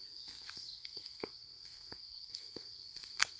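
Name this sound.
footsteps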